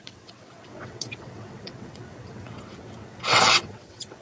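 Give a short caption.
Instant ramyeon noodles slurped off chopsticks in four loud slurps.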